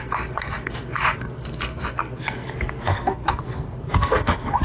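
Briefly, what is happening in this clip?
Utility knife slicing through EPP foam, a run of irregular short scratching strokes as the blade saws back and forth.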